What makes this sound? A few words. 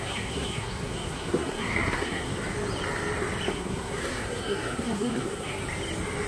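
crow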